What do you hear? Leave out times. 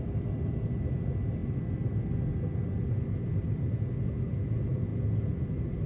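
Boeing 777-300ER's GE90-115B turbofan engines in the climb, heard from inside the cabin over the wing. There is a steady low roar with a thin, steady whine above it.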